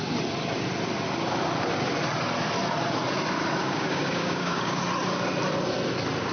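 A distant engine drones steadily under a background hiss, a little louder in the middle.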